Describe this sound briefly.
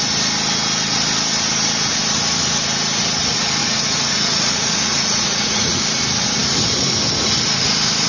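Wood-Mizer LT35 hydraulic sawmill running steadily under load, its band-saw blade cutting along a squared timber and throwing out sawdust.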